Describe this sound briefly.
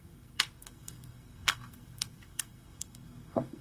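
Sharp metallic clicks and clacks, about five spread out, from a PPSh-41 submachine gun being handled.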